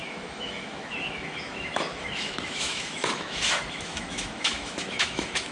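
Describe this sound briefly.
Tennis rally: sharp pops of racket strings striking the ball and the ball bouncing, about a dozen in all.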